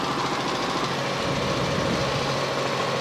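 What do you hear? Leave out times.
Steady engine drone from inside a news helicopter.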